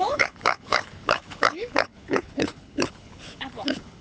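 Young pigs grunting in quick succession, about three short grunts a second, with a few rising, higher-pitched notes among them.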